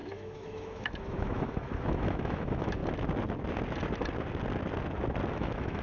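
Wind buffeting the microphone of an action camera mounted low on a Kaabo Wolf King GT electric scooter moving at speed, mixed with road and tyre noise. Near the start a faint whine rises in pitch as the scooter speeds up. The wind noise then grows louder about two seconds in.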